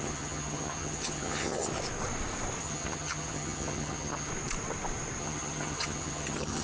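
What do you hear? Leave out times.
Mouth sounds of eating rice and chicken curry by hand.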